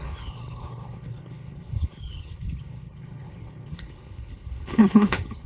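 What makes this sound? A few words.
human voice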